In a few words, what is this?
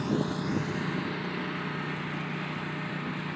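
trencher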